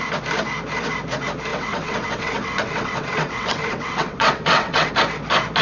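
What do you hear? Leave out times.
HP Envy 6455e inkjet printer printing a page.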